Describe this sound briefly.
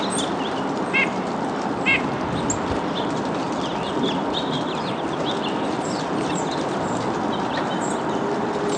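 Small backyard songbirds chirping: many short, high calls scattered throughout over a steady outdoor background noise, with a few louder short knocks.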